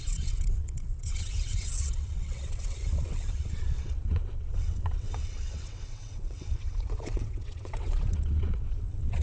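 Wind buffeting the microphone: a steady low rumble, with a few faint clicks and knocks.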